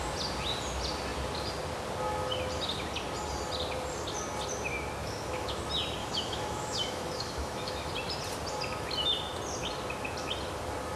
Poznan, Naramowice district, nature reserve "Zurawiniec" - bells and trees
pulsing sound of distant church bells spilling over the trees. peaceful, rustling forest ambience on a sunny Sunday.
Poznan, Poland